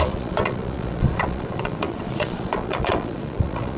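Screwdriver turning the terminal screws of a plastic solar charge controller, backing them out to open the wire clamps: a string of irregular small clicks and ticks.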